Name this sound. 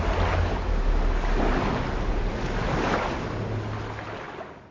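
ambient noise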